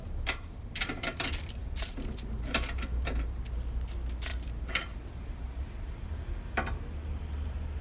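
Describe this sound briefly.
Metal clinks and clicks of a socket wrench working the rear axle nuts of a cargo bike's rear wheel, in irregular clusters of sharp taps.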